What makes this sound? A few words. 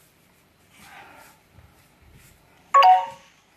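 kitchen knife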